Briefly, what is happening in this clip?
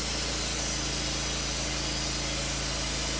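Wood-Mizer LT40 portable band sawmill cutting a debarked ash log: the engine runs steadily under load while the band blade saws through the wood, an even sawing hiss over the engine note.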